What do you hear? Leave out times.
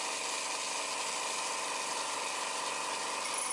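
Bench grinder running while a steel chisel is held against its spinning wheel, grinding: the chisel's edge is being sharpened. The motor starts suddenly, and the grinding has a high-pitched ring in two long spells.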